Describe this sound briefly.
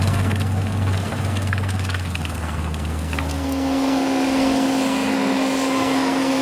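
Railway rotary snow plow's machinery running under load.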